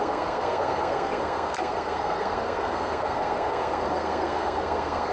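Steady rush of flowing river water, with one sharp click about one and a half seconds in.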